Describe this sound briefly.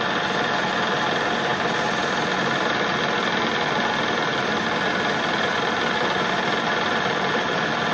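Metal lathe running steadily, spinning a Bosch alternator rotor in its chuck while the rotor's copper slip rings are refinished.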